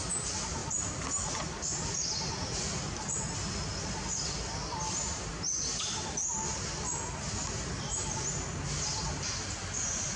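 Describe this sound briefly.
Many short, high-pitched chirping calls at irregular intervals, over a steady outdoor background hiss.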